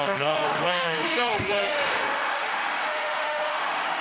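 Televised basketball game: a man's drawn-out exclaiming voice over steady arena noise, with a ball bouncing on the hardwood court.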